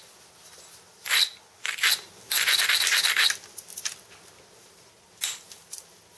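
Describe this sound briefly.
Flint being pressure-flaked against a leather glove.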